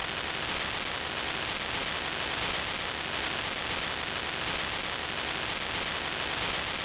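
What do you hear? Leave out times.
Loud, steady static hiss with no change or rhythm: a fault in the recording's sound that covers everything else.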